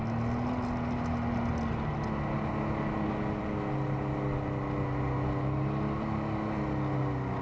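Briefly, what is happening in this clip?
Off-road vehicle engine running under load while driving over sand dunes, its pitch dropping and rising several times as the throttle changes, over steady wind and driving noise.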